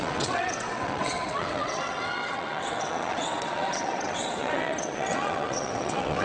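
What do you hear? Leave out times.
Fencers' footwork on the piste: repeated short thuds and knocks of feet landing and stamping, over indistinct voices echoing in a large hall.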